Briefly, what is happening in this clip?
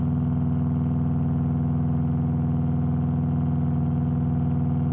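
A 2005 Subaru WRX's turbocharged flat-four engine is heard through a catless 3-inch downpipe and cat-back exhaust with a steady, deep drone while the car cruises.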